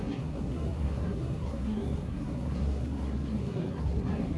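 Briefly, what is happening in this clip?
Steady low rumble of subway station background noise, with faint irregular ticks over it.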